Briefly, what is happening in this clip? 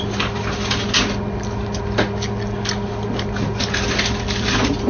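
Scattered clinks and knocks of cutlery and dishes on a dining table during a meal.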